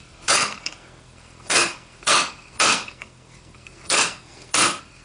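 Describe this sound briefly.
Hand hammer striking the top die of a Smithing Magician guillotine tool on the anvil, cutting off a hot steel bar.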